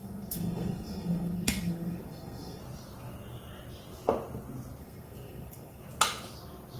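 A few sharp light clicks and knocks of kitchen things being handled, four spread over the seconds, the loudest near the end.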